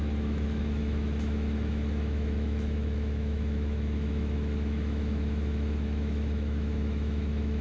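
Cessna 172's piston engine and propeller droning steadily in flight, heard inside the cabin, with a constant deep hum and an even engine tone that does not change.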